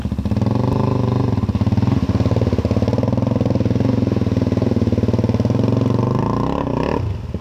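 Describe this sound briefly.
Single-cylinder four-stroke dirt bike engine running, with a couple of rising revs.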